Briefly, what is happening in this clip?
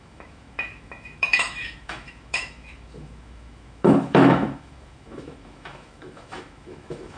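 A metal spoon clinking and scraping in a stainless steel mixing bowl as dry ingredients are tipped in and stirred.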